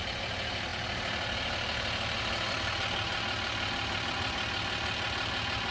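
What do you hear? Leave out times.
Steady rushing road noise from a moving car, tyre hiss and wind over a low engine rumble.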